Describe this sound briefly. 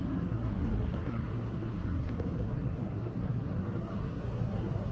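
Busy city road traffic: cars and motorcycles running past in a steady rumble.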